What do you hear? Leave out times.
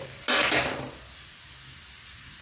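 Cumin seeds frying in hot oil in a kadhai.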